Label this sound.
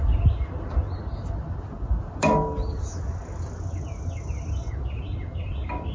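air compressor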